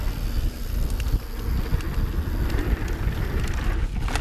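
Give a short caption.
Mountain bike descending a dirt trail: a steady rush of wind buffeting the microphone over the rumble of tyres on packed dirt, with a few short clicks from the bike over bumps.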